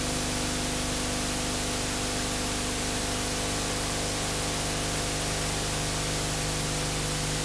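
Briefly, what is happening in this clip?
Steady electrical hum under a constant hiss, with nothing else heard: the empty sound track of a silent old home-movie transfer.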